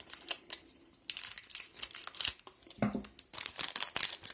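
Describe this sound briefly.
Foil trading-card pack wrapper crinkling as it is handled and torn open, in two bursts of rustling.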